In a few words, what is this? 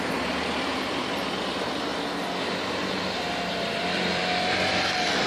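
engine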